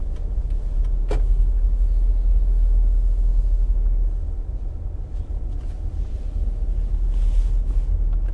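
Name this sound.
vehicle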